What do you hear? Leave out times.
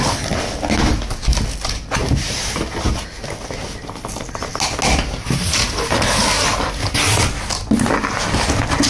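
A cardboard shipping box being opened by hand: packing tape peeled and torn from the seam, with crinkling and the cardboard flaps scraping and knocking.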